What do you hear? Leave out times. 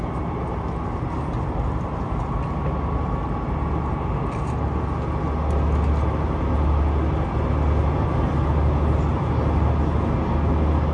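Running noise of a passenger train heard from inside the carriage.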